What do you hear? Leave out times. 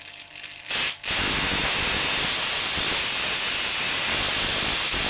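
High-voltage arcs from a rig of microwave-oven transformers burning across the wet innards of a waterlogged photocopier: loud crackling discharges in long bursts and short snaps, stopping and starting, with a low steady hum in the pauses.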